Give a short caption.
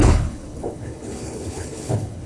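A cat's paw striking a white cabinet door at floor level.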